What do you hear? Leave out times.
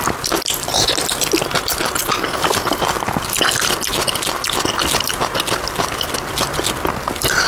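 Close-miked eating sounds of a person biting and chewing braised pork knuckle: a rapid run of short clicks and mouth smacks.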